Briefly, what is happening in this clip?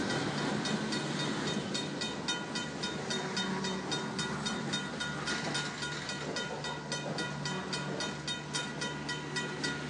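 Freight cars rolling past close by at a grade crossing, their wheels running on the rails.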